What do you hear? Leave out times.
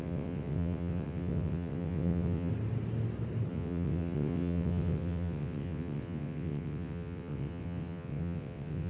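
A steady, high-pitched insect trill that runs throughout with small irregular breaks, over a low outdoor rumble.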